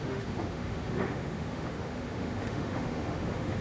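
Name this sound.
golf shot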